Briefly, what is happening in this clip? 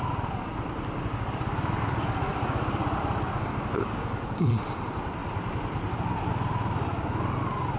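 Yamaha Sniper 155's single-cylinder engine running as the motorcycle is ridden, with steady road noise.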